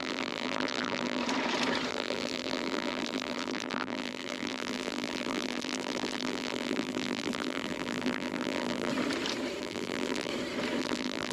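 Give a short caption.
Mountain bike ridden fast down a dry dirt trail: tyre noise over dirt and roots with the bike rattling and knocking over bumps, and a steady low hum underneath.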